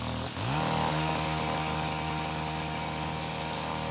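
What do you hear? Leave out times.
Stihl gas extension chainsaw (pole saw) cutting branches overhead.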